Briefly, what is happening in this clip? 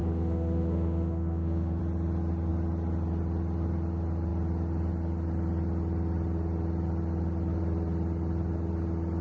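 A light aircraft's engine and propeller droning steadily, heard from inside the cabin in flight.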